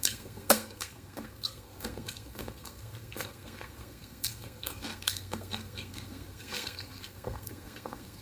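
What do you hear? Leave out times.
Close-up eating sounds of mutton paya (goat trotters) with rice and gravy: wet chewing and biting with many irregular sharp clicks and smacks.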